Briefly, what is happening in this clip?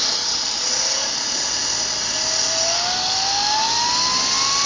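Homemade tin-can jet turbine running on compressed air.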